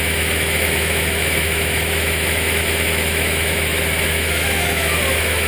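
Cessna 172's engine and propeller running at a steady drone in level flight, heard from inside the cabin.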